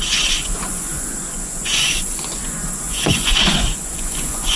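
Insects chirping in short, high bursts that repeat every second or so, with a faint click about three seconds in.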